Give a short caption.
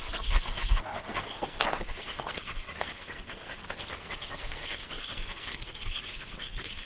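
A dog panting close by, with small scuffs and clicks of movement.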